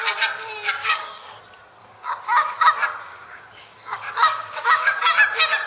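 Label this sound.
goose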